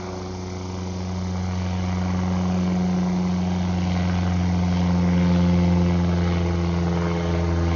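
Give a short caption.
Cessna 172M Skyhawk's four-cylinder piston engine and propeller droning as the plane flies over.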